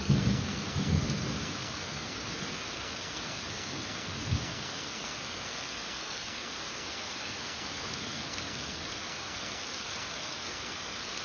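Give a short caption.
Steady rain falling at night.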